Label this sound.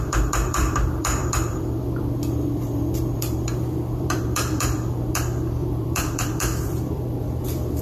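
dishes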